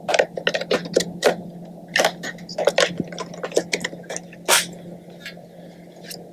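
Plastic food container being handled over a frying pan and set down on a wooden table: a run of light, irregular clicks and taps, the sharpest about one and a half seconds in, dying away by about five seconds.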